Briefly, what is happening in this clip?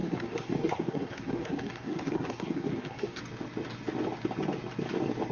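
Black & Decker thermal carafe drip coffee maker brewing: a steady, rough bubbling and sputtering from its water heater, with scattered crackles and pops.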